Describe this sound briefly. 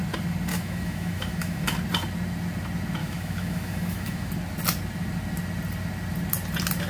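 Clear packing tape being handled and pulled from its roll: scattered sharp clicks and crackles.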